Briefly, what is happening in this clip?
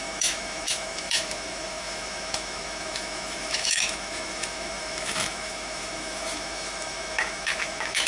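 Scattered small clicks and taps of a 3D-printed PLA hand wheel and its metal fittings being handled and fitted together.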